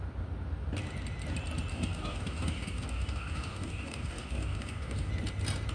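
Sewing machine stitching a seam through cotton fabric with a rapid, even clatter. It starts about a second in and stops near the end.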